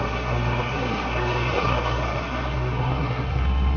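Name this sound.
street traffic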